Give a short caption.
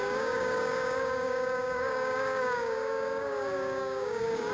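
Quadcopter's brushless motors and propellers whining in flight, heard from the onboard camera: a steady pitched hum of several close tones that waver and drift apart as the throttle changes.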